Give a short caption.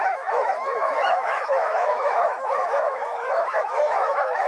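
A team of harnessed sled dogs barking and yelping all at once in a dense, unbroken chorus: the excited clamour of dogs eager to start running.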